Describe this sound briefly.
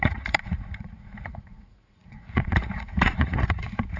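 Rumbling movement noise on a body-worn action camera.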